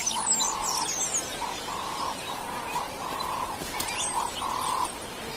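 Wild birds chirping and calling: quick high chirps and sweeps over a string of short mid-pitched calls repeating about twice a second.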